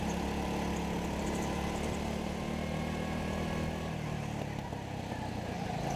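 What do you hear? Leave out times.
Go-kart engine running under the driver, its pitch rising and falling as it accelerates out of corners and lifts for them.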